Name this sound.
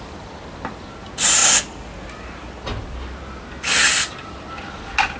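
aerosol spray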